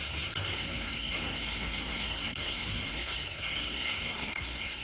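Core drilling through a vacuum dust shroud: a steady rush of air being sucked through the shroud and hose by the vacuum extractor, over a low steady motor hum.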